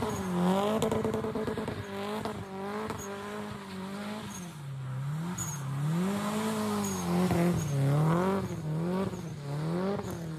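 Car engine revved up and down over and over while the car slides through donuts on snow, with a long rise and fall in the middle and quicker blips near the end.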